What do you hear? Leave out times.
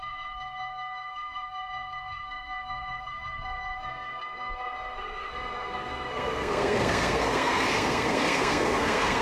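Dutch level crossing's warning bell ringing in a rapid, even, continuous pulse while the red lights flash and the half-barriers come down.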